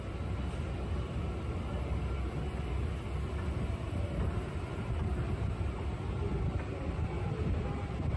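Steady low rumble of a moving subway-station escalator being ridden, with a few low knocks near the end.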